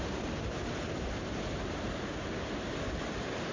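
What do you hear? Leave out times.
Ocean surf breaking and washing up the beach, a steady rush, with gusts of wind buffeting the microphone several times.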